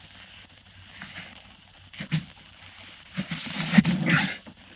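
A man being beaten: blows landing, with his grunts and gasps of pain. A first hit comes about halfway in, and a louder flurry of blows and grunts follows about a second later.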